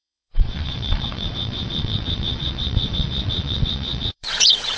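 A steady, rapid insect trill like a cricket's, about eight pulses a second, over a low rumble, starting about half a second in. Near the end it cuts off and short falling bird-like chirps begin.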